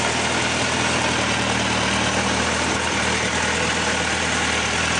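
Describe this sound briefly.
Suzuki GSX1250F's inline-four engine idling steadily through an aftermarket carbon-fibre silencer.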